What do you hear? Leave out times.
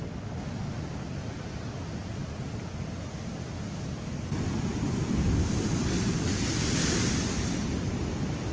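Rough sea surf breaking and washing over a rocky shore, a steady rushing noise.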